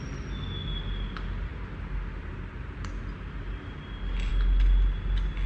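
Low steady rumble that swells about four seconds in, with a few sharp clicks of small plastic building bricks being handled and pressed together.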